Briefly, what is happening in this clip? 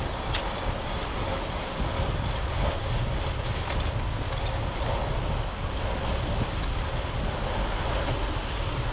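Steady wind rushing over a GoPro Hero 9's microphone while riding a bicycle, a low rumbling noise mixed with tyre and road noise.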